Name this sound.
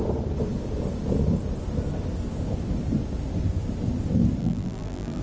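thunder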